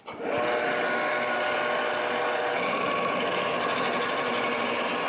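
Anago KST200e knife sharpness analyzer running a test cut: its drive runs steadily as the clamped knife blade is pushed through the test media. The sound starts a moment in and its tone shifts slightly about halfway.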